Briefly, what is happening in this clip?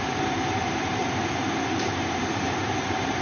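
Electric arc welding on a metal pump pipe.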